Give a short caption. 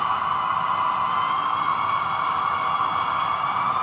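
Sound decoder of a ROCO model of the ÖBB class 1044 electric locomotive playing its running sound: a steady electric hiss with a whine that rises slowly in pitch.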